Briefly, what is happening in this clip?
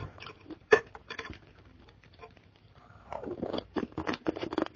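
Close-miked mouth sounds of a person chewing crunchy kerupuk crackers.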